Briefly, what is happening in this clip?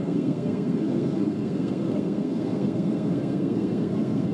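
Cabin noise of a Boeing 737-800 on its landing rollout.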